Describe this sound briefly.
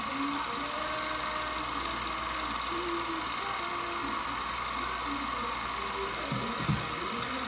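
Low, steady hiss with a constant thin high whine.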